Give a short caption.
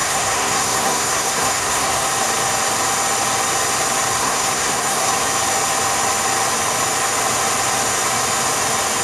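8mm film projector running: a steady mechanical whir and hiss with a few constant tones, unchanging.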